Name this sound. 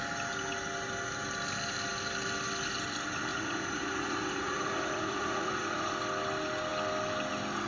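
water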